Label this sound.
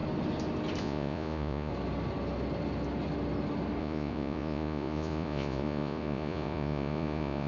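bus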